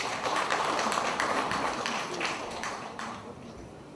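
Audience applauding, a dense patter of many hands clapping that swells in the first second and dies away near the end.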